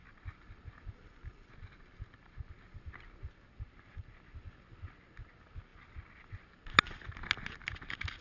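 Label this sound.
mountain bike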